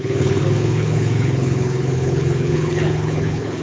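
Motorcycle engine idling with a steady, even low hum that eases slightly near the end.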